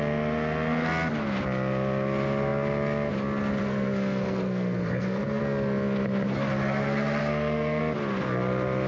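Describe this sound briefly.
Yamaha MT-07 parallel-twin engine running through a Mivv GP Pro carbon full exhaust system under way. Its pitch rises and falls over and over as the throttle is opened and closed.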